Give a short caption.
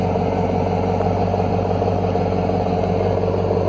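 2017 Dodge Durango SRT's 6.4-litre (392) HEMI V8 idling steadily, heard right at the exhaust tip, an even, deep burble with no revs.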